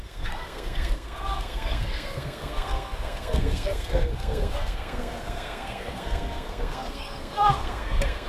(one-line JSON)
{"title": "2. Peso da Regua, Lamego, Portugal. 23.06.2009 (the Porto wine way)", "latitude": "41.16", "longitude": "-7.79", "altitude": "58", "timezone": "Europe/Berlin"}